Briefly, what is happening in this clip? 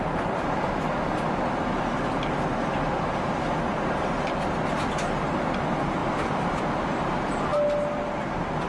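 Steady cabin noise of a Boeing 777-300ER airliner in flight: an even rushing of airflow and engines.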